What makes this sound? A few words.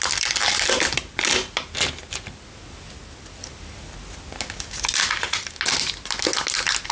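plastic wrapper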